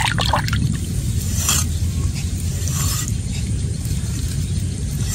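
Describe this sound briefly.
Raw chicken wings being handled and a large knife blade worked along them.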